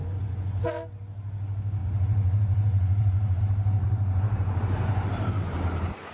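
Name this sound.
diesel train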